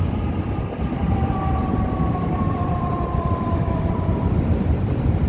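A jet aircraft passing in the distance: its engine whine falls slowly in pitch over about four seconds, heard as two steady tones above a steady low rumble.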